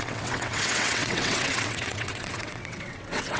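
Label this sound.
cat tunnel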